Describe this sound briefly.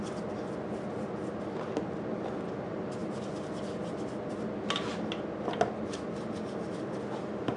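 Brush scrubbing an antique Briggs & Stratton 5S engine's cylinder block in a plastic tub of lacquer thinner to degrease it. Scattered sharp clinks and knocks come as the part and brush hit the tub.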